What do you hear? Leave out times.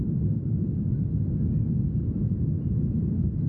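Boeing 737-800's CFM56 jet engines and the airframe heard from inside the cabin during the takeoff roll: a loud, steady rumble as the jet accelerates down the runway.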